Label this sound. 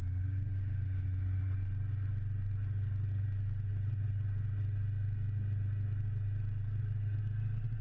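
motorcycle engine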